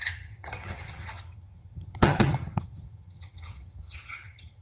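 Eggs being cracked into a stainless steel mixing bowl of flour: crackling and crunching of eggshells being broken and pulled apart, with a cluster of sharp knocks a little past two seconds in.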